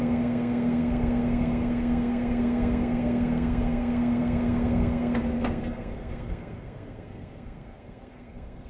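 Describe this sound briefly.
Carrier Comfort Series central air conditioner condensing units running, a steady compressor hum with fan noise that grows louder.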